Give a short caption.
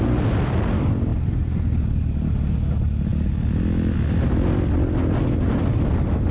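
Motocross bike engine heard from on the bike, revving up and down as the rider works the throttle.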